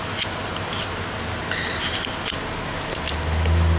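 Short sharp clicks, about six in all, as the front-panel keys of an OWON HDS1022M-N handheld oscilloscope are pressed to step through its menus. A brief low hum comes in near the end.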